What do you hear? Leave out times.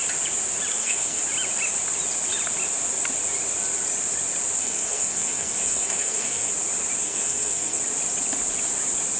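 A steady, high-pitched insect drone, with a few faint bird chirps.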